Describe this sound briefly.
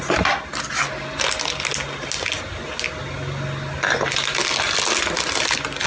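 Two sharp knocks.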